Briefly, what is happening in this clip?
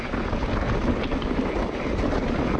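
Steady rushing noise of a mountain bike being ridden: wind buffeting the microphone over the rumble of the bike rolling along the trail.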